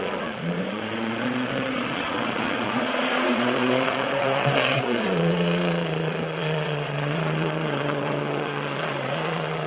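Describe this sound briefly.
Modified off-road race pickup's engine working hard through mud.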